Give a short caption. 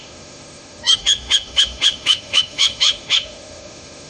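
Kestrel calling.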